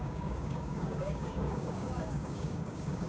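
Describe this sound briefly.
SMRT C751B metro train heard from inside the carriage while running at speed.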